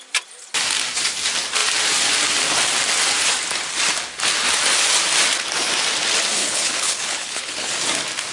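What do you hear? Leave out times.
Masking paper and tape being pulled off a freshly painted car panel.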